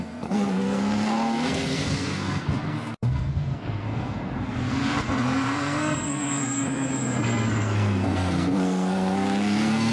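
Porsche 911 race car's twin-turbo flat-six engine accelerating hard uphill, rising in pitch through the gears with drops at each shift. A sudden cut about three seconds in, then it revs up again through more gears, with a high thin whistle midway.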